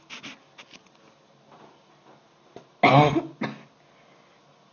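A boy coughing into his fist: a loud cough about two and a half seconds in with a shorter one right after, and another cough near the end.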